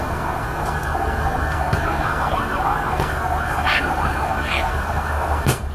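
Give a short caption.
A siren in the distance.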